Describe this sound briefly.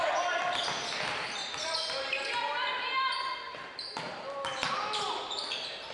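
Basketball game on a hardwood gym floor: a ball bouncing, indistinct voices of players and spectators echoing through the hall, and several sharp sneaker squeaks.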